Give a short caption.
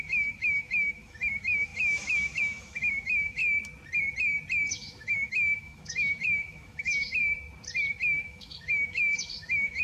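Wading birds calling.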